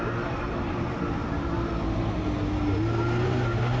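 Car engine running as a classic car drives slowly past, a steady low engine hum that rises a little and gets louder near the end.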